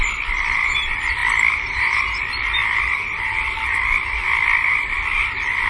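A steady, dense chorus of many calling animals, croaking in overlapping calls without a break.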